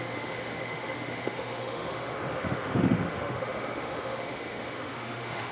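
Older Carrier air conditioner's outdoor unit running in straight cooling: a loud, steady compressor hum under a wash of noise, with a brief louder swell about two and a half seconds in. The compressor is noisy enough to vibrate the ground, and the change in its running comes from its low-ambient kit, not from a defrost cycle.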